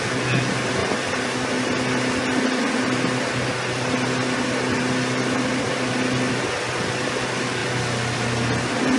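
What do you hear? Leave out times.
Boat engine running steadily under way, with rushing water and wind noise.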